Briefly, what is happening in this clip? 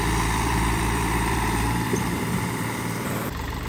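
Eicher 368 tractor's diesel engine running steadily under heavy load as it strains to haul a sand-loaded trailer that is stuck in soft ground, hard enough to lift the front wheels.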